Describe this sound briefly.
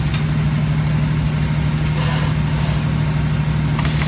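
Endeavour diesel railcar pulling into the platform and stopping, its diesel engine running with a steady drone.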